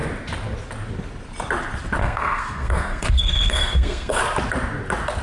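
Table tennis ball clicks: the celluloid-type ball being struck by bats and bouncing on the table in quick, irregular taps, with a brief high squeak about two and a half seconds in.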